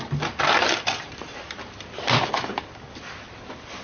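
Handling noises of small objects being worked by hand: a rustling clatter, then one sharp knock a little past two seconds in, followed by quieter small sounds.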